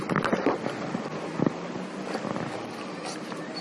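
Small dog gnawing and mouthing a rubber toy: a quick run of sharp clicks and scuffs in the first second, another burst about one and a half seconds in, then softer scattered ticks.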